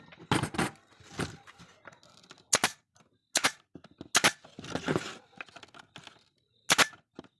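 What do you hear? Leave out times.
Pneumatic brad nailer firing brads into the wooden box: a series of sharp snaps at irregular intervals, some in quick pairs.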